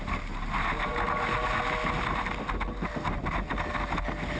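Surf and whitewater rushing around a surf kayak riding a breaking wave, with spray spattering and wind buffeting a deck-mounted action-camera microphone.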